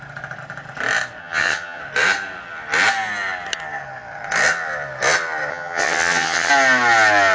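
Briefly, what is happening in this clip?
Yamaha TZR 50 two-stroke engine, bored out to 75cc. The bike rides around with its engine note rising and falling.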